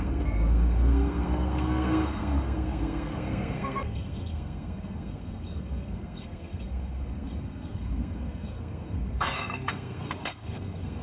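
Low rumble of passing road traffic. Near the end come a few short metallic knocks as the steel test plates are handled on the bench.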